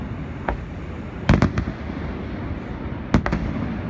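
Fireworks bursting: a single bang under a second in, then a quick cluster of sharp bangs about one and a half seconds in and another just past three seconds.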